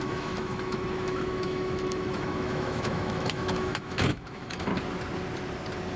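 2002 Audi A6 driver's door pulled shut by its inside handle: a sharp click and then a heavier thud a little over three and a half seconds in. After the door closes, the steady outside hum becomes quieter.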